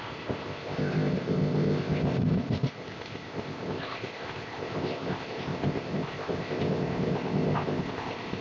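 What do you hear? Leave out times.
Train running along the line, its wheels clattering over the rails above a steady rumble.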